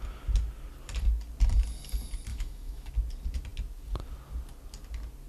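Computer keyboard keys clicking: a few scattered, irregular taps.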